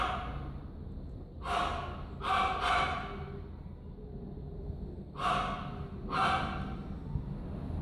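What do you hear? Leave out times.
A person breathing heavily close to the microphone.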